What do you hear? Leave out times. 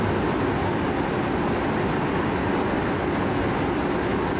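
Steady engine and tyre rumble heard from inside a truck cab at highway speed, driving through a road tunnel.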